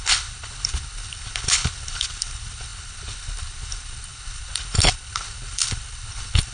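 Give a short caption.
Wood logs burning in a fireplace, crackling with irregular sharp pops.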